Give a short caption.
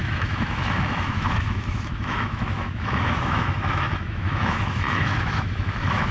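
ATV engine idling steadily, with other off-road vehicles' engines running alongside and some light clatter.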